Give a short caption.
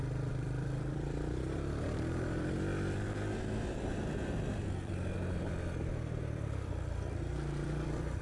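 Yamaha Raptor 700R quad's single-cylinder engine running under way. Its note rises and falls in several steps as the rider works the throttle and gears.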